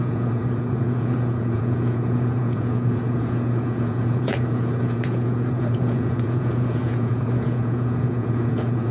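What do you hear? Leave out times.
Steady low hum of a room appliance, with scattered clicks and rustles of scissors and hands working at a taped cardboard box.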